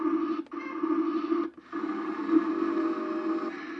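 Toy CAT excavator's small electric motor and plastic gearbox whirring as the boom and bucket move. It runs in three stretches, stopping briefly twice in the first two seconds and then running on steadily.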